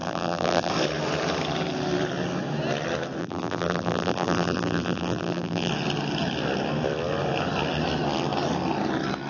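Several motocross motorcycle engines running hard at high revs, their pitch rising and falling as the throttle opens and closes.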